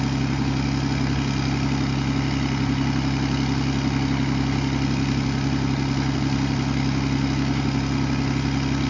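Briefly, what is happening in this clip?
Atlas Copco XA 420 portable diesel air compressor running steadily: a constant, even low engine hum with a light noise wash above it, with no change in speed.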